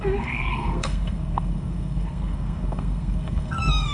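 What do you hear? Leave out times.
British shorthair kittens mewing.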